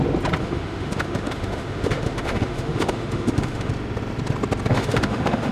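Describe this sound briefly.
Rapid, irregular knocks and clicks of hands and tools working on a fiberglass car body, over a faint steady hum.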